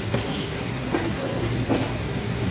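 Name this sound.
ladle and wok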